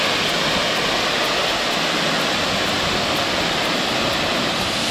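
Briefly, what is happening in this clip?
Steady rushing noise of Tad Yuang's tall twin waterfall pouring into its plunge pool.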